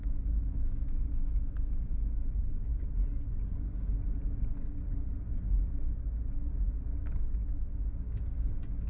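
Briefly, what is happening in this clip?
Mercedes-Benz Sprinter motorhome driving on the road.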